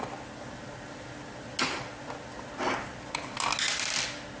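Test leads and small metal hardware handled on a desktop: a sharp click about two seconds in, then a short run of light metallic clinks and rattles near the end.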